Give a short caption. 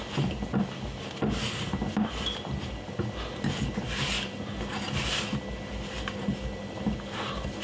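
Hand kneading a stiff plain-flour-and-water dough in a glass bowl: irregular knocks and taps of knuckles and dough against the glass, with soft rubbing between.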